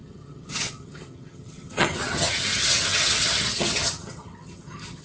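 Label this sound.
mixing bowl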